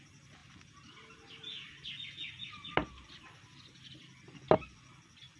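Small birds chirping, with a quick run of high chirps about two seconds in. Two sharp knocks of wood on a wooden workbench, about three seconds in and again near five seconds, the second one the louder.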